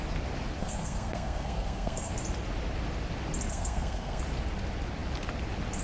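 Steady rain ambience with short, very high squeaky chirps from a small bird, repeating every second or so, and a single sharp tap about a second in.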